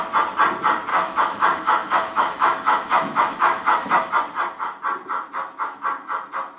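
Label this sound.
model locomotive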